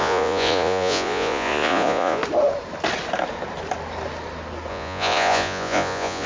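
Skateboard wheels rolling on concrete, the hum fading about half a second in, followed by a series of sharp clacks of boards striking the ground.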